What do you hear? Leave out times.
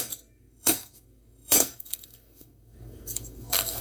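Sharp clinking strikes of a hard tool on a block of ice.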